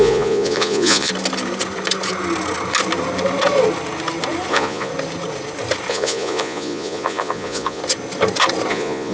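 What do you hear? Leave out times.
Handling noise of a cut steel propane-bottle shell being lined with ceramic fibre blanket and fitted back together: irregular clicks, taps and knocks of thin sheet steel with soft rustling of the fibre and a few faint squeaks.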